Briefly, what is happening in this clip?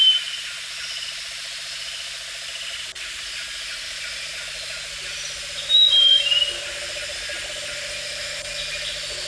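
Outdoor nature ambience.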